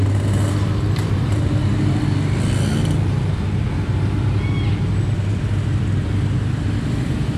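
Motorcycle engines running and pulling away across a level crossing over a steady low hum. The crossing alarm's tone cuts off right at the start.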